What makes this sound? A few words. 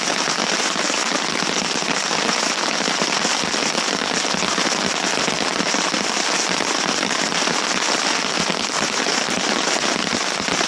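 rain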